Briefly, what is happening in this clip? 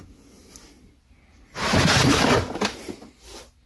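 Handling noises: a few light clicks and knocks.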